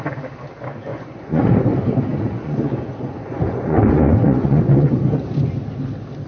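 Thunder rumbling over steady rain: the rumble breaks in suddenly about one and a half seconds in, swells again, louder, around four seconds, then slowly dies away.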